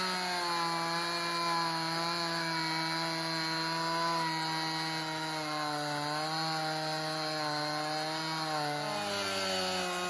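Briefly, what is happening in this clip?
Stihl MS 271 two-stroke chainsaw cutting into a wooden log.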